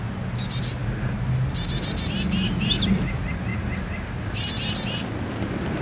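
Small songbird calling: three short runs of quick, high chirps.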